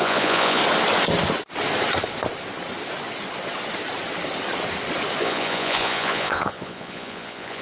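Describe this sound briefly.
Steady rushing of flowing water, like a stream.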